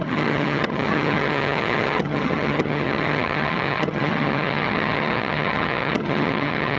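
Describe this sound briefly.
Fireworks display: a continuous din of shells bursting.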